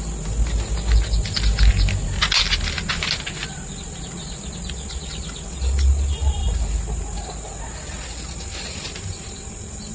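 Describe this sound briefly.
Scraping and clicking of nylon trimmer line being pulled through the slots of a plastic grass-trimmer disc, in scattered clusters with quiet stretches between, and a few low handling thumps.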